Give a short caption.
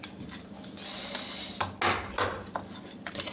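Metal spatula cutting through a crisp toasted sandwich on a stainless steel plate: a scraping crackle of the crust.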